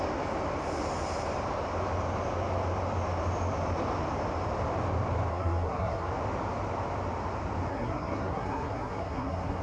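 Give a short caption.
Inside the carriage of a Hong Kong MTR M-Train running through the tunnel: a steady, loud rumble of wheels on track and motors.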